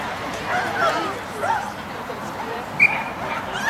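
A dog yipping and whining in short, high calls, the loudest about three seconds in, over a murmur of spectator chatter.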